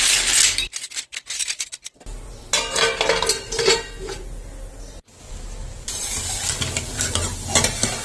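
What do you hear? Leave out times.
Water splashing and river snail shells clattering in a metal kadai, in several short clips.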